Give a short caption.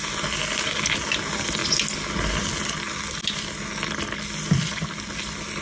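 Batter frying in hot oil in a pan.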